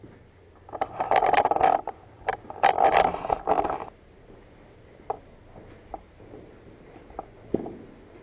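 Clothing rubbing and scraping against a body-worn camera's microphone in two rough bursts of about a second each, then a few light taps.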